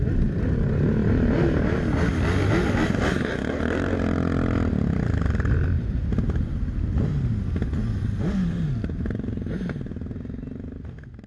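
Many motorcycle engines running together, their notes rising and falling over one another as the bikes rev and pull away in a group. The sound fades out near the end.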